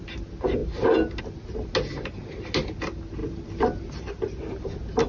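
A few faint clicks and light knocks, irregularly spaced about a second apart, from hands handling and fitting the parts of a beer engine pump on a countertop.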